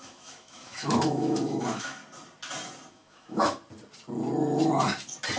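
Small dog growling at animals on a television screen: two drawn-out growls of about a second each, with short, sharp barks around and between them.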